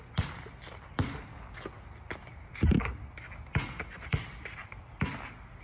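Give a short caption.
A basketball bouncing on an outdoor hard court as a series of sharp separate bounces, with a few heavier, louder thuds.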